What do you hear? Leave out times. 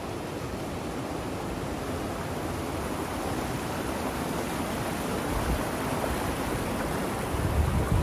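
Steady rushing noise that swells and dips slowly.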